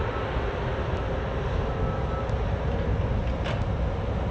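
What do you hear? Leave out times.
Cat 304D mini excavator's diesel engine running steadily under load as the boom, bucket and tracks are worked, with a steady tone over the engine's low drone.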